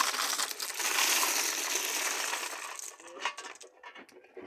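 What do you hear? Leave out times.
Hot cooking water poured off a pot of sarnambi clams into a plastic bucket: a splashing rush of water with the shells clattering in the pot.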